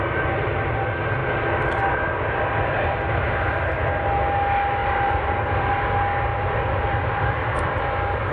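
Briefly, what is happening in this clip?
Boeing 777-300ER's twin GE90-115B jet engines at take-off thrust during the take-off roll.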